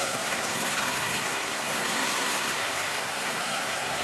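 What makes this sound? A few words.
small engine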